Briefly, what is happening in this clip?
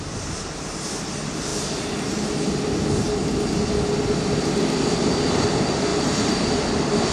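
Boeing 787-9 Dreamliner taxiing, its jet engines running at taxi power with a steady hum and a high whine.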